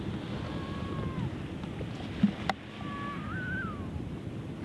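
Wind buffeting the microphone over waves washing onto the beach, with a brief sharp click about two and a half seconds in.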